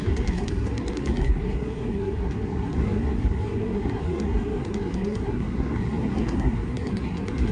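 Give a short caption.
Airliner cabin noise while taxiing: a steady low rumble of the jet engines at taxi power and the wheels rolling over the taxiway, with a steady low hum running through it.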